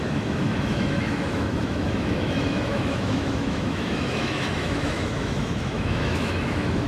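Double-stack intermodal well cars rolling past close by: a loud, steady noise of steel wheels running on the rails.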